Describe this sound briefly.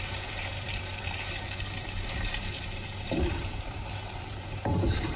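Lamb pieces sizzling gently in a nonstick wok on low heat as they dry-roast, stirred and scraped with a wooden spoon. Several louder scrapes and knocks of the spoon against the pan stand out over the steady sizzle.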